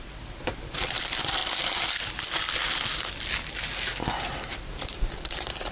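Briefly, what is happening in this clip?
Plastic-foil wrappers of Bowman baseball card packs being torn open and crinkled by hand.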